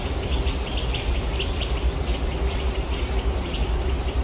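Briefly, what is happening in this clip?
Steady outdoor ambience: a constant rushing noise with a deep low rumble, over which high, rapid chirping trills repeat throughout.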